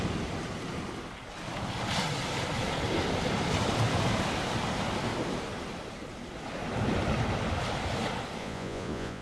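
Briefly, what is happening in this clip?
Ocean waves.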